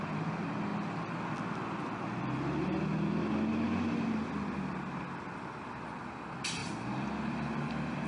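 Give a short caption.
City transit bus engine pulling away, its pitch rising and falling as it accelerates through the gears.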